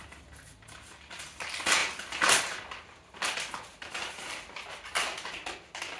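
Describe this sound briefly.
Irregular clatter and knocks of objects being handled.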